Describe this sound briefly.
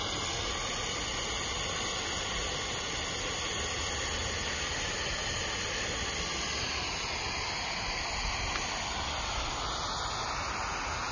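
Bee-shaped toy lawn sprinkler spraying a fine mist of water: a steady hiss.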